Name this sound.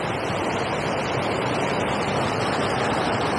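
weir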